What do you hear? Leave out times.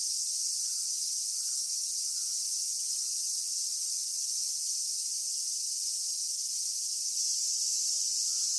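Steady high-pitched insect chorus with no break in it. Faint short chirping calls repeat behind it.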